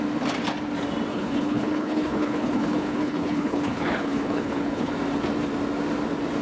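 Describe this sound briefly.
JCB 3DX backhoe loader's diesel engine running steadily under load as the backhoe arm digs, a constant drone with no change in pitch. A few sharp knocks from the bucket and arm break through now and then.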